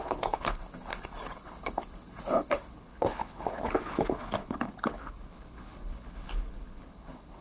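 A Lamy cardboard pen box being handled: a pen set into its tray and the box slid shut in its card sleeve, with a quick run of light clicks, taps and card rubbing. It goes quieter after about five seconds.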